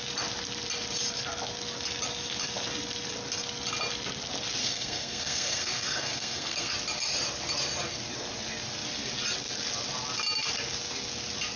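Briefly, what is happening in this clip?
Food sizzling on a hot teppanyaki steel griddle, with sharp clicks and scrapes of metal spatulas working on the plate now and then, and a faint steady hum underneath.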